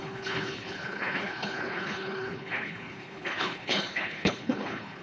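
Steady hum of factory machinery, with a few sharp metallic clanks in the second half as bent steel pieces are handled and set down on the workbench.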